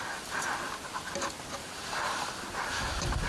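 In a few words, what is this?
rustling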